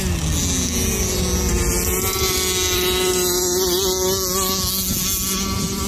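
A 1/5-scale petrol RC car's small two-stroke engine running under throttle with a high buzzing note. The pitch dips just after the start, then climbs and holds high and steady through the middle before easing off near the end.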